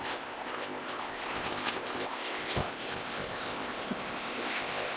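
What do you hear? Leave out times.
Canoe running whitewater rapids.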